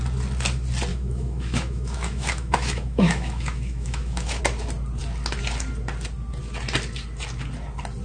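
Homemade clear-glue slime being kneaded by hand: irregular, soft sticky clicks and squelches, several a second, as the still slightly sticky slime pulls off the fingers.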